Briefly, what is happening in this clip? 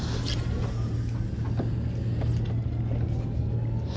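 A boat motor humming steadily.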